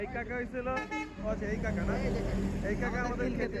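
A vehicle horn sounds as one steady tone for over a second, starting about a third of the way in, over the low rumble of passing road traffic, with men talking.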